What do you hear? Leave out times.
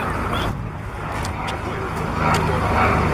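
Pipistrel Virus light aircraft's engine and propeller droning in flight.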